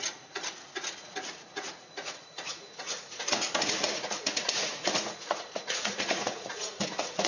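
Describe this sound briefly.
Emura ECM-200T meat dicer running.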